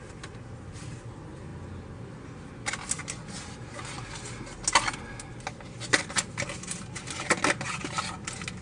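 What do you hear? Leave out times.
Small plastic items being handled: a battery in a thin plastic bag crinkling and rustling, with irregular sharp clicks and taps of hard plastic.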